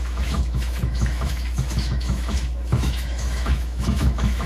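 Gloved hands squeezing and kneading raw ground turkey mixed with egg and vegetables in a stainless steel bowl: a quick, irregular run of soft wet squelches.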